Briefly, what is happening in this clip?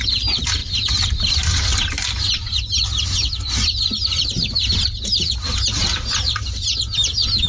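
A crowd of baby chicks peeping nonstop in a dense, high-pitched chorus, with a few dull knocks of the plastic waterer being handled.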